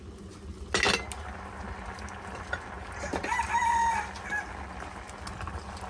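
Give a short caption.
Chickens clucking, with a rooster crowing now and then, heard in several short cut-together stretches.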